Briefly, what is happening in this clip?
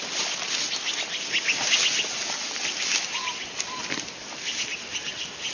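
Footsteps and rustling through tall dry grass and brush, an uneven crackle.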